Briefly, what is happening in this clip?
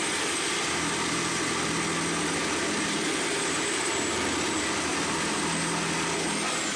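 Reciprocating saw (Sawzall) with a metal-cutting blade running steadily with a high whine.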